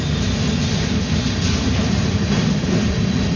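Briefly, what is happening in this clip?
Freight train of covered hopper cars rolling past, a steady rumble of steel wheels on the rails with light clicking throughout.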